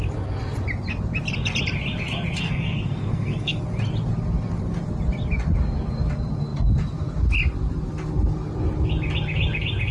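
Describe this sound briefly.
Young chickens peeping, with a couple of rapid trilling runs of short repeated chirps, over a steady low rumble.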